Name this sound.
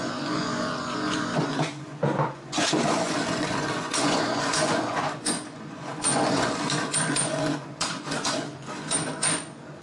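spinning top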